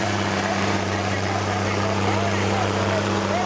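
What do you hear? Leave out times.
Case 1455 tractor's diesel engine running hard under load as it pulls a weight-transfer sled down the track, a steady drone whose pitch drifts only slightly. Voices of onlookers are heard under it.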